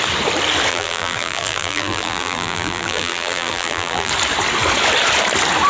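Sea water washing and sloshing, with faint voices in the background.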